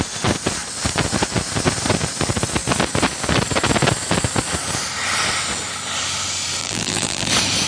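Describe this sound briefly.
Gas welding torch flame hissing steadily on a steel pipe.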